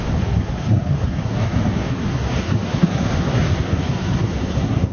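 Strong wind buffeting the microphone in a steady low rumble, over the hiss of surf breaking and washing up the beach.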